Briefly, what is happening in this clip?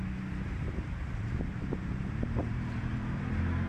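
Quad bike (ATV) engines revving up and down over and over as the machines ride.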